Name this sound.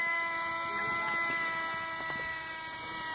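electric motor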